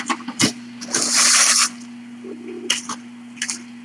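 Kittens scuffling about on a carpeted cat tree: a few light knocks and scrapes, with a short burst of rustling noise about a second in, over a steady low hum.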